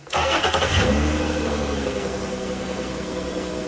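Safari vehicle's engine starting: it catches about a third of a second in and then runs, the revs easing down to a steady idle.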